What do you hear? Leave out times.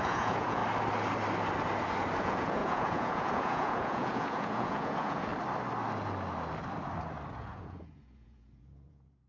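Bentley Continental GT's 6.0-litre W12 engine revving hard as the car accelerates through the gears, its pitch climbing and dropping back at several gear changes.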